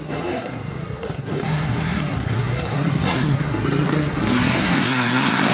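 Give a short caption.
Off-road dirt bike engines revving hard and easing off, the pitch rising and falling again and again as the bikes accelerate and shift on the dirt track.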